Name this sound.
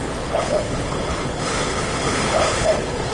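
insects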